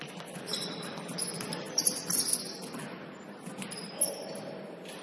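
Basketball shoes squeaking on a gym floor during play: a run of short high-pitched squeaks, densest in the first half and again about four seconds in, with a few sharp knocks around two seconds in, over the steady background noise of the gym.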